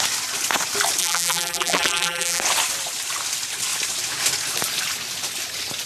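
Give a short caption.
Water splashing and sloshing as a fishing net is worked in shallow pond water.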